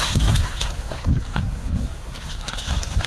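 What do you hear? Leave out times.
English bull terrier wading through shallow muddy water.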